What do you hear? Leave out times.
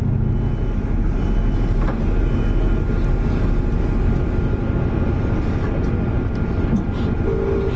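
Interior of a ScotRail Class 158 diesel multiple unit running at speed: steady underfloor diesel engine drone and wheel-on-rail rumble.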